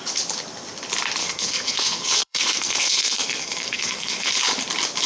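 Foil trading-card pack wrapper being crinkled and torn open by hand: an irregular crackle that starts about a second in, with a brief cut-out in the recording about halfway through.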